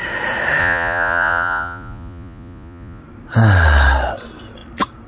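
A man sighs twice: a long breathy exhale lasting about two seconds, then, after a pause, a louder, shorter voiced sigh that falls in pitch. A faint click follows near the end.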